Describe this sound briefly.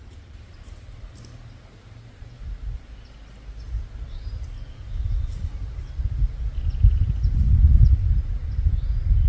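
Three sharp cracks with a short ring after each, from shots of a .357 Western Rattler big-bore air rifle firing slugs at a coconut 50 yards off, heard from the target end.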